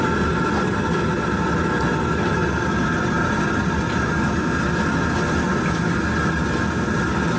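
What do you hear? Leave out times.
Wontons deep-frying in a wok of bubbling oil over a loud, steady low roar of commercial kitchen noise.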